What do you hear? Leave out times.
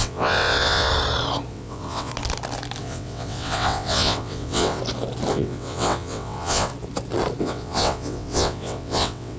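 Close-miked chewing of a napa cabbage wrap filled with gwamegi and vegetables, with a long run of crisp crunches as the cabbage is bitten through.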